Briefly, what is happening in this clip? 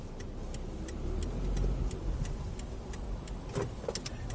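Cabin sound of a Toyota Isis 2.0 pulling out onto a road: a steady low engine and road rumble, with the turn-signal indicator ticking at an even pace.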